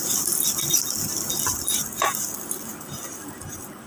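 Hot tadka (tempering of fried urad dal, mustard seeds and curry leaves in oil) being tipped from a small kadhai onto mashed potatoes in a steel bowl. A faint crackle fades away, with a few light ticks of the pan and one clearer tick about two seconds in.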